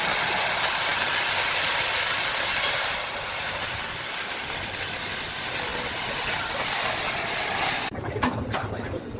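A machine with a motor or engine runs with a loud, dense noise that thins a little about three seconds in. It cuts off abruptly near the end, leaving a low hum and a few sharp knocks.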